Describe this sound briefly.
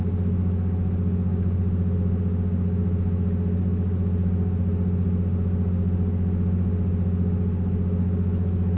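Steady low drone of a ship's engine machinery, an even deep hum that holds the same pitch throughout.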